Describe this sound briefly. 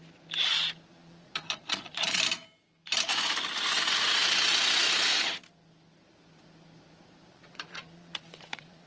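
Cordless drill cranking a scissor-type RV stabilizer jack: a few short trigger bursts.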